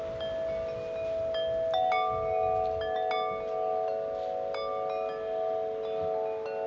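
Chimes ringing: light, high strikes at irregular intervals, several a second, over a few steady held tones.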